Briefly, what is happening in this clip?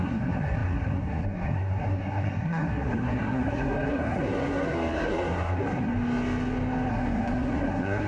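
Ford Escort race car's engine at full racing effort, heard from inside the cockpit: its note climbs steeply and drops sharply again and again as the driver works up and down the gears.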